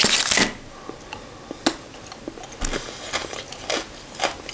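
A plastic candy-bar wrapper rustles briefly at the start, then faint, sparse crunches follow as a piece of Daim Orange, a hard almond-caramel centre in chocolate, is chewed.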